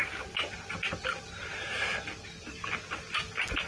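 Irregular light clicks and taps of fingers and food against stainless steel plates as rice and curry are mixed and eaten by hand.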